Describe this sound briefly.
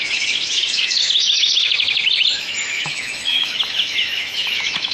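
Dawn chorus of many songbirds singing at once: overlapping rapid trills and chirps that swell and fade, with faint thin high notes above them.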